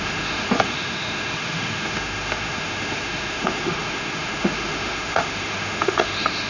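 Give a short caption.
Steady camcorder hiss with a faint, steady high whine, broken by scattered sharp clicks.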